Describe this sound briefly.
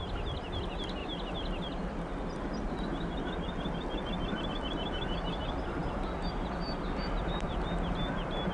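A songbird singing repeated quick, high chirping phrases.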